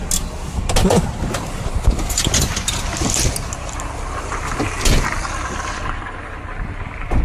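A few sharp knocks and clicks over steady outdoor background noise, the loudest about four and a half seconds in, with rustling from a handheld phone being carried.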